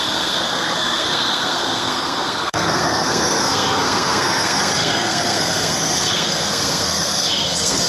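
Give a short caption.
Black-capped chickadee calls.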